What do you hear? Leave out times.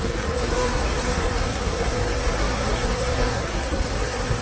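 Electric motor and propeller of a Skywalker FPV plane, a Rimfire .25 brushless outrunner turning an APC 10x7e prop, whining steadily in flight, heard from the onboard camera with a heavy rush of wind on the microphone.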